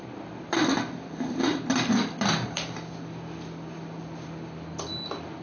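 Aluminium pressure cooker being closed: a quick series of metal knocks and clanks as the lid is fitted and the whistle weight set on the vent. A couple of light clicks near the end as the gas stove is switched on.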